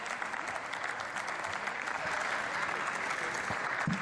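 Members of parliament applauding: a steady, dense patter of many hands clapping, with a single low thump about four seconds in.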